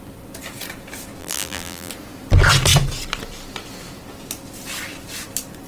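Trading cards and card holders being handled on a table: faint rustling and light clicks, with one louder thump about two and a half seconds in.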